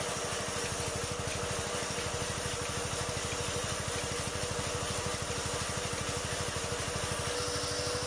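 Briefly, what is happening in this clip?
Kirloskar 15 HP stationary diesel engine running steadily, belt-driving a band sawmill as the blade cuts through a log.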